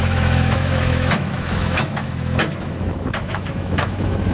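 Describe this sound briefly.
2004 Gehl SL4640 Turbo skid steer's 62 hp Deutz three-cylinder diesel running as the machine drives and works its loader arms, the engine note shifting with load. A thin steady whine comes and goes over it.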